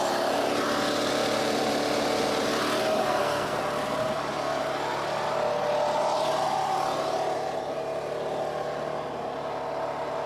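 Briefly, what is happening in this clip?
Portable gasoline generator engine running steadily, its tone shifting a few times.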